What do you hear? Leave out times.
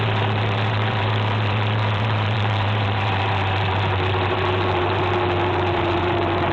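Motor scooter engine running steadily while riding, over a continuous rush of wind and road noise.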